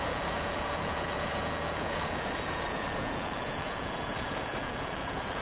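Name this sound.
motorcycle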